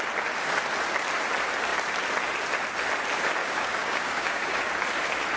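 Large congregation applauding steadily, a sustained round of applause.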